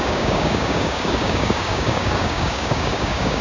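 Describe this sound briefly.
Steady, loud rush of a large waterfall heard from its brink, the heavy water falling and breaking into spray. Wind buffets the microphone at times, adding uneven low swells.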